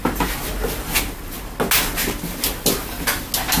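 Wooden spatula stirring thickening pastry cream in a saucepan: faint, irregular scrapes and soft knocks against the pan.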